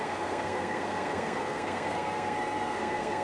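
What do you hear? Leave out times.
Wheel-type ultrasonic fabric cutting and welding machine running steadily as fabric is fed under its patterned rotary wheel: an even mechanical hum with a constant whine.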